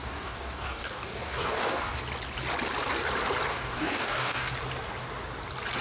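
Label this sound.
water waves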